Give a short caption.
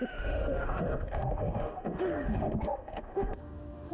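Swimming-pool sounds heard underwater.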